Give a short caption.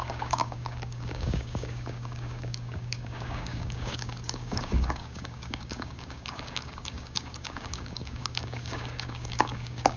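Siberian husky chewing and gnawing a bone spread with peanut butter: irregular wet clicks and crunches of teeth on the bone, over a low steady hum.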